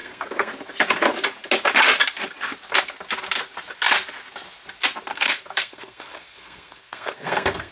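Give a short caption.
Plastic clicking, knocking and scraping as 4-inch PVC 90-degree elbows are pushed and twisted tight into holes in a plastic 5-gallon bucket, with the bucket turned over on the workbench. The clicks come in irregular clusters with short pauses between.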